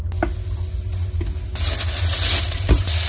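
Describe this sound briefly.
Food frying in a pan: a few utensil clicks and knocks.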